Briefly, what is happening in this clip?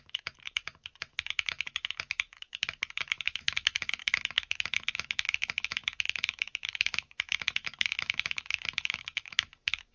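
Rapid, continuous typing on an Arc60 60% mechanical keyboard fitted with Sarokeys Strawberry Wine switches, first with an aluminium plate and later with a carbon-fibre plate. A single key click comes first.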